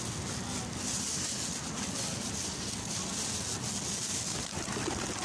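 Feral pigeons feeding on paving: faint soft wing flutters and rustles over a steady outdoor hiss.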